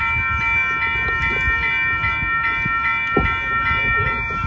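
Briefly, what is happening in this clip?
Railroad crossing warning bell ringing as the crossing activates and the gates come down, with a rapid, even repeat and a low rumble beneath it.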